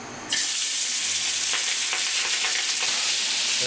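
Spice-coated pieces of aair fish, a Bengali catfish, going into smoking-hot oil in a kadai. The oil breaks into a loud sizzle about half a second in and keeps frying steadily.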